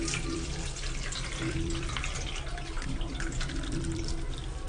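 Soaking water pouring and splashing through a plastic strainer into a steel bowl as soaked urad and moong dal are drained, with trickles and drips throughout.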